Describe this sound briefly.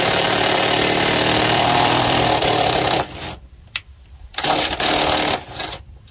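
Milwaukee cordless impact driver with a 10 mm socket, run in about a dozen bursts on the van's body-to-frame ground bolt, rattling as it hammers.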